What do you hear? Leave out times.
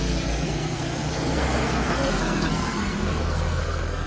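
A motor vehicle passing by.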